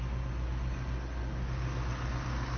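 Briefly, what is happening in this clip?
ScotRail Class 170 Turbostar diesel multiple unit pulling out.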